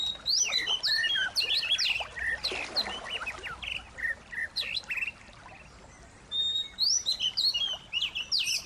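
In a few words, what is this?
bird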